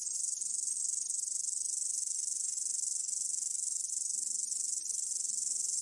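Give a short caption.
Crickets stridulating: a loud, continuous high-pitched trill with no pauses.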